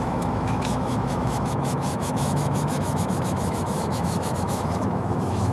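Sandpaper rubbed by hand over the primed edge of an aluminium alloy wheel, a steady light sanding that feathers the edges of the fresh primer smooth.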